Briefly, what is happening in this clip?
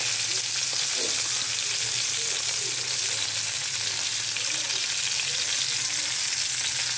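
Small whole fish frying in hot oil in a nonstick pan, with a steady, even sizzle.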